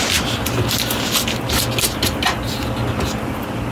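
Hands moving lightly over the back of a large diamond painting canvas on a table: faint rustles and a few soft ticks, over a low steady hum.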